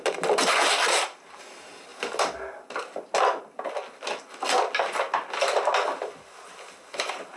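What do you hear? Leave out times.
A paintbrush scrubbing and scraping paint across a painting surface in irregular bursts of strokes, with scattered sharp clicks and knocks of tools and a paint bowl.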